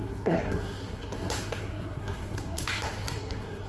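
A few faint cracks and clicks of boiled king crab leg and shellfish shells being broken apart by hand, the sharpest about half a second in.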